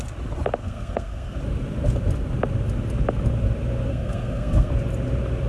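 Car cabin noise while driving: a steady low rumble of engine and tyres on the road, with a few light clicks and a faint steady hum that comes in about halfway.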